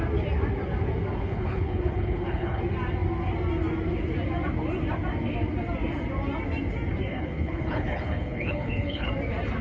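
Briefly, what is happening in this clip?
Tuen Ma line electric train, a Kinki Sharyo–Kawasaki-built multiple unit, running with steady rumble heard from inside the car.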